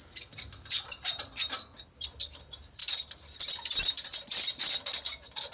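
Dry, ungreased crank handles on a milling machine's rotary table squeaking over and over as they are turned: a rapid, irregular run of short high-pitched squeals of metal rubbing on metal, wanting grease.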